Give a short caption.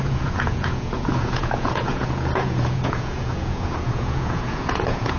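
A sheet of origami paper rustling and crinkling as it is handled and worked onto a crease line, with irregular small crackles and clicks from the creasing.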